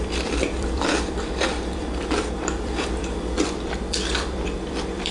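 Close-up chewing of a beer-battered deep-fried king crab leg, with scattered crisp crackles of the fried batter crunching between the teeth.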